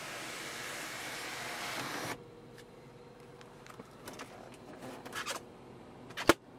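Electric sunroof mechanism of a 2006 Range Rover Vogue whirring as its motor drives, stopping abruptly about two seconds in. Light clicks follow as the sun visor is handled, with one sharp snap near the end.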